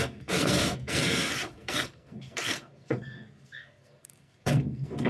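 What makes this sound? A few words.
cordless drill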